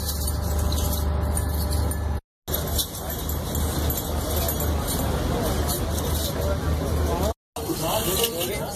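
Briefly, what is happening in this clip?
A machine running with a steady, loud low hum and a stack of steady tones, under people's voices.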